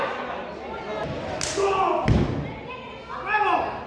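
A wrestler's body hitting the ring canvas: a sharp smack followed by a heavy thud about two seconds in, with spectators shouting.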